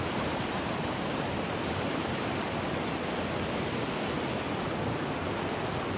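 Mountain stream rushing over rocks through whitewater rapids, a steady, even rush of water.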